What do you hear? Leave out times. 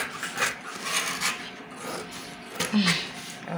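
Scissors snipping through printed dress fabric in a run of quick, short cuts, the metal blades clicking and the cloth rasping.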